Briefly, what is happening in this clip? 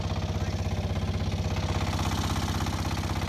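A boat's diesel engine runs with a rapid knocking beat.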